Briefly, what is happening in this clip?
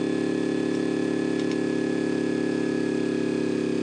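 Wheel loader's diesel engine idling steadily, an even, unchanging hum.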